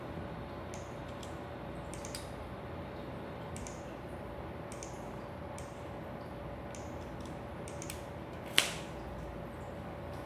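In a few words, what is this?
computer clicks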